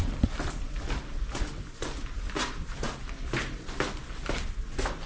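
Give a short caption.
Small mine train running along a narrow-gauge rail track.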